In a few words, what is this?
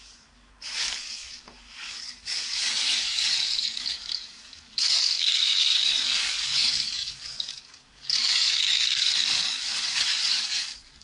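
capsules rattling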